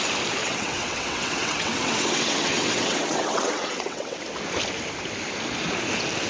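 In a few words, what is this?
waves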